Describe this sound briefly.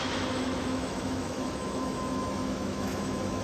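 UPGOAL UG-1325-4 four-spindle, four-rotary-axis CNC wood router running: a steady mechanical hum with several low tones and a thin, steady high whine.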